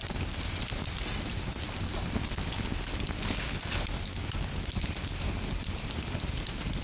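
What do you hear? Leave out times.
Wood fire burning in a fire stand, crackling with scattered sharp pops over a low steady rumble.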